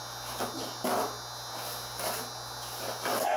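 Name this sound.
dog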